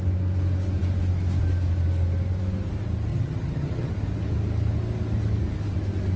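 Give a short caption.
Scania CityWide LF city bus with a compressed-natural-gas engine, heard from inside the passenger cabin while driving: a steady low drone of engine and running gear.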